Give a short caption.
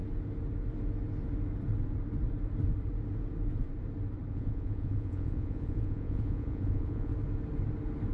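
Steady road noise inside a car at highway speed: a low rumble of tyres on concrete and engine, with a constant hum.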